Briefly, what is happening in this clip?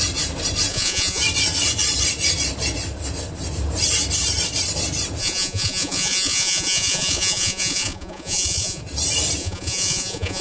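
Steel kitchen knife edge scraping across a small wet Fällkniven DC4 pocket whetstone held in the palm, raising a burr.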